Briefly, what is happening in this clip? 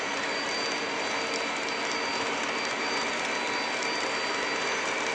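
Model double-stack container train cars rolling steadily past on the layout track: an even, continuous rolling whir with a few faint steady high tones, easing slightly in level.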